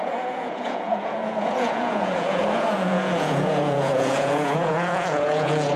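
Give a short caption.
Two World Rally Cars' 1.6-litre turbocharged four-cylinder engines at full stage pace, each approaching and passing with revs rising and falling through gear changes.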